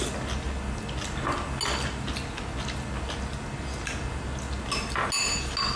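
Metal spoons clinking and scraping against ceramic soup bowls while eating soup: a few scattered clinks, coming closer together near the end, over a steady low hum.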